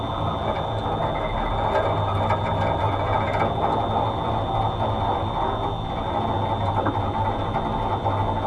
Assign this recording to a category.
Sound effects > Other mechanisms, engines, machines